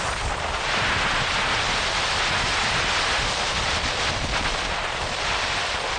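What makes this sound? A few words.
wind noise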